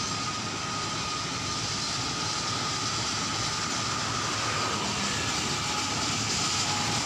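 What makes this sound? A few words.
locomotive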